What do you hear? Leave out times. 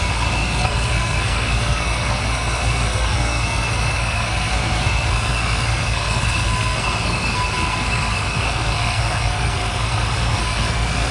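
Tractor-powered threshing machine running steadily while threshing mung bean plants: a loud, even machine noise with a deep hum and a dense hiss.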